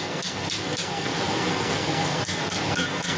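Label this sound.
hammer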